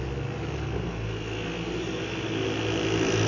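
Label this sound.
train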